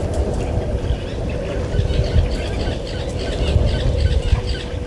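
Small birds chirping and twittering in quick short notes over a low, uneven rumble, with a faint steady hum underneath.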